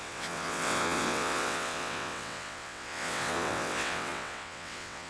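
Small sea waves breaking and washing up a pebble beach, twice, each wash swelling and fading over a second or two.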